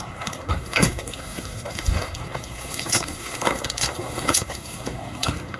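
Handling noises: a few sharp clicks and clacks, the loudest about three seconds in and another a second or so later, over soft rustling.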